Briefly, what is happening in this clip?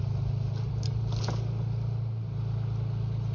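Schäffer 2024 SLT yard loader's diesel engine idling steadily.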